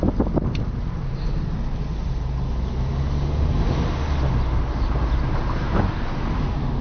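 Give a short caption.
Inside the cabin of a 2022 Audi A3 35 TFSI on the move: its 1.5-litre turbocharged four-cylinder engine and the tyres give a steady low rumble, with a few short clicks along the way.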